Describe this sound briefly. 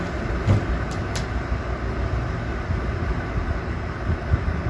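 Steady low background hum of a small room.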